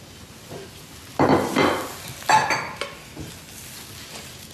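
Frying pan and cooking utensils clattering at the stove: three sharp clanks between about one and a half and two and a half seconds in, then a louder one near the end.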